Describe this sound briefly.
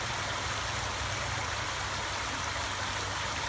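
Shallow creek water flowing over rocks: a steady, even rushing, with a low rumble underneath.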